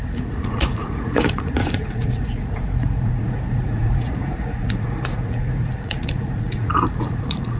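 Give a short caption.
Black electrical tape being cut and wrapped by hand around a small battery pack.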